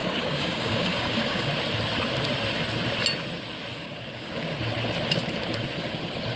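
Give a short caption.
Shallow river rushing over rocks and a small cascade, a steady noise throughout.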